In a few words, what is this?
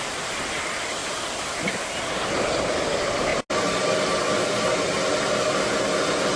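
hair dryer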